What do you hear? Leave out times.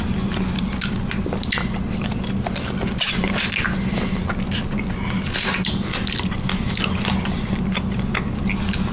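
Close-miked chewing and biting of fried chicken: crisp breading crunching.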